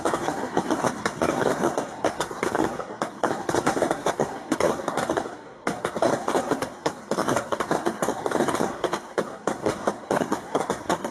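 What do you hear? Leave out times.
Six Jorge 'Wenus' firework cakes firing together.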